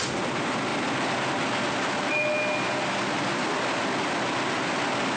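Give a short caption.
An R142 subway train standing in the station.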